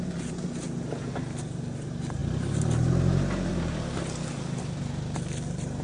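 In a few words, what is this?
car engine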